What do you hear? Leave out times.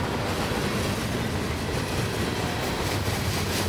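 A loaded freight train's cars, flatcars carrying steel coils, rolling past close by: a steady heavy rumble with the clickety-clack of wheels over the rail joints.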